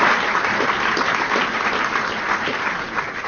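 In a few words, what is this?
applause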